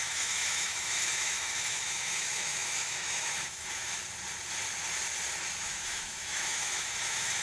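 Oxy-fuel cutting torch flame hissing steadily as it burns through a steel shaft.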